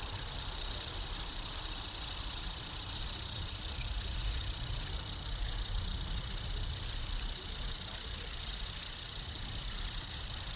Unterbergstraße, Reit, Deutschland - CricketsBubblingWaterMix
Crickets in the evening mixed with the bubbling water of a small brook.